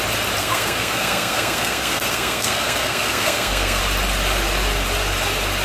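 Steady rain falling on wet ground and into a puddle, an even hiss of drops. About two-thirds of the way through, a deep low rumble sets in under the rain and holds.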